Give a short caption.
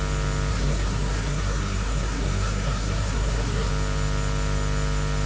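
Steady, low-level electrical mains hum with many overtones over a faint hiss.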